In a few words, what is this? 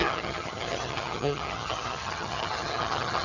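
robot motor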